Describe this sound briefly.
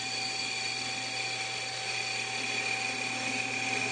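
Small HQ400 lathe-mill-drill turning a rusty, pitted motorcycle brake drum at 500 RPM: a steady whine of the lathe's drive with a high cutting hiss as the tool takes a 5-thousandths cut through the pitted braking surface.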